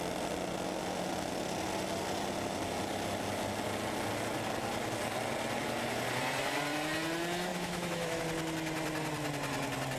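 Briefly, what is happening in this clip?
Racing kart engine heard onboard, running hard at speed.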